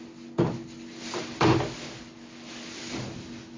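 Plastic embroidery hoop being fitted onto the carriage arm of a CNY E900 embroidery machine: a few knocks and clicks, the sharpest about one and a half seconds in and another near the end, over a faint steady hum.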